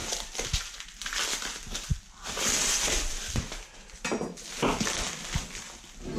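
Parcel packaging being cut and torn open with a large knife: irregular crinkling and crunching of the wrapping, with a few sharp clicks.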